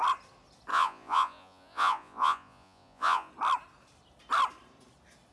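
Pomeranian barking excitedly in quick pairs of sharp, high yaps, about one pair a second, nine barks in all with the last one single.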